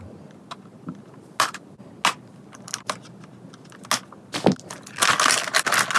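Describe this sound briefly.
Plastic cable ties being snipped, a few separate sharp clicks.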